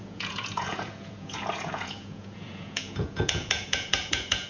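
Blended ginger liquid trickling through a metal mesh sieve into a glass measuring jug. About three seconds in, a spoon scrapes and taps the pulp against the sieve in a quick run of sharp metallic clicks, about five a second.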